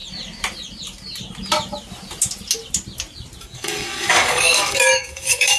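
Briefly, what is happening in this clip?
Light metallic clinks of a small steel oil pot and spoon as groundnut oil is poured into a large metal cooking pot, with chickens clucking in the background.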